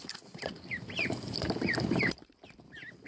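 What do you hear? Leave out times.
Pekin ducklings peeping in many short, high chirps, over the rustle of wood-shavings bedding as they move and forage in it.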